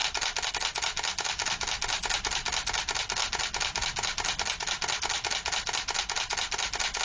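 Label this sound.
camera shutter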